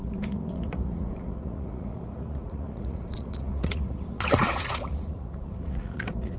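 A small bluegill tossed back into the lake, landing with a single splash about four and a half seconds in. Light clicks and rustles of hands working the hook and line come before it.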